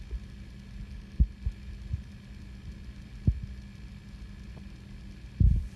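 A low steady hum with dull thumps from the hand-held recording device being handled, about one, three and five seconds in, the last the loudest.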